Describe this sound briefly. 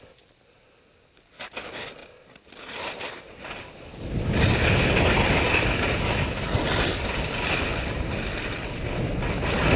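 Edges scraping and sliding on snow during turns down a steep couloir, with wind rushing over the camera microphone.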